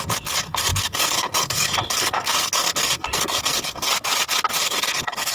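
White radish grated on a flat handheld stainless-steel grater: quick, repeated rasping strokes of the root across the fine grating holes.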